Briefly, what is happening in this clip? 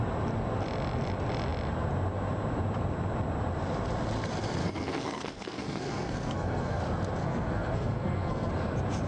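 Steady road noise of a car driving on a snow-covered road, heard from inside the cabin: a low engine and tyre rumble with a constant hiss.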